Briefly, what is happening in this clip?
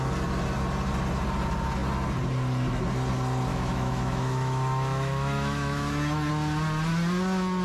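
Onboard sound of a carbureted Chevrolet Caravan four-cylinder race engine at racing speed.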